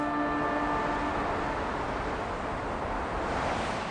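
A steady rushing noise that swells a little about three seconds in, with a faint held tone fading out over the first two seconds.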